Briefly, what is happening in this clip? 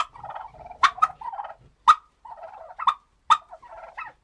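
Domestic turkeys gobbling and calling, with sharp clicks among the calls.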